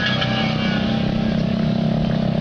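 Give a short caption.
Yamaha Chappy 80cc two-stroke moped engine revving and pulling away.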